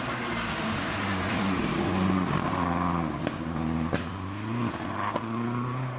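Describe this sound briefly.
Peugeot 307 rally car's engine at high revs as the car approaches and passes, its pitch stepping through gear changes.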